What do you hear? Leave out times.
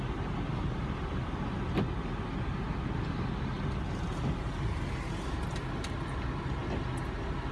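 Steady low engine rumble heard from inside a pickup truck's cab, from the idling truck and a wheel loader clearing snow close in front, with a few faint ticks scattered through it.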